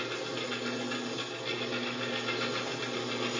Fazenda Sta. Alina, São Sebastião da Grama, SP, BR - small coffee roast
Roasting a coffee in a small roaster in the Laboratory of quality control for coffees beans of Sta. Alina Coffee farm.
São Paulo, Região Sudeste, Brasil, May 1988